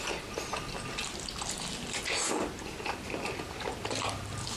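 Close-up eating sounds: biting into and chewing a dense, meat-filled bakso meatball soaked in spicy broth, with wet smacking and small clicks. A louder wet burst comes about halfway through.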